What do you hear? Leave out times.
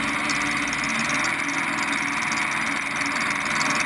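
Preceptor Ultra Pup light aircraft's engine and propeller running steadily in cruising flight, heard from a camera mounted outside under the wing with air rushing past.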